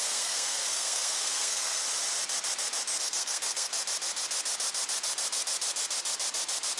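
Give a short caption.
Spirit box playing loud white-noise static through a small portable speaker.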